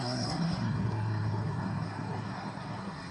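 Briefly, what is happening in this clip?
Car driving.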